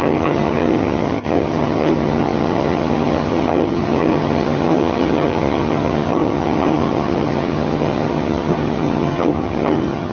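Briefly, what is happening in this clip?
A 205-series electric train's unpowered cars being hauled slowly by a locomotive, their wheels clacking over rail joints and points in many short irregular clicks.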